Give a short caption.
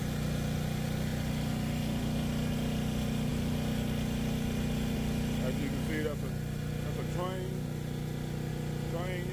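Portable generator engine running steadily, a constant hum.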